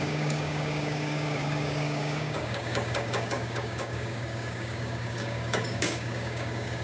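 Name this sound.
workshop machine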